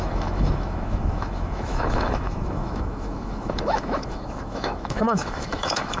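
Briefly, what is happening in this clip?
Handling noise of a plastic tackle box and a soft gear bag.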